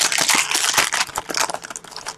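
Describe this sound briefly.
Plastic wrapper of a hockey card pack being torn open and crinkled.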